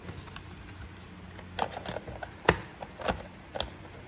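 Hard plastic polystyrene phone tray clicking and knocking as it is handled and set down on the phone box: a handful of sharp clicks, the loudest about two and a half seconds in.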